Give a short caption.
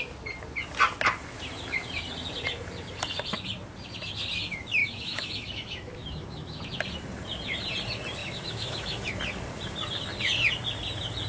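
Young Brahma chicks peeping: many high-pitched cheeps coming in bouts.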